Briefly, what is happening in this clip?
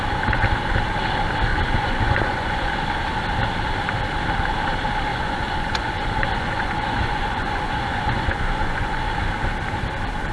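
Steady rolling rumble and hum of a wheeled dryland rig being pulled at speed over a gravel road by a team of sled dogs, with a few sharp clicks.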